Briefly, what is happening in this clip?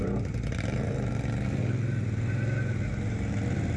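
Polaris Sportsman 1000XP ATV's twin-cylinder engine running steadily at low speed while the quad wades through muddy creek water.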